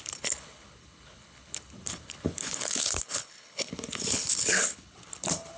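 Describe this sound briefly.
Sticky purple slime being stretched, squeezed and pulled apart by hand, giving an irregular run of crackles, pops and tearing sounds with a few louder snaps.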